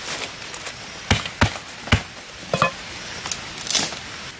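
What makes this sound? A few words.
wood chopping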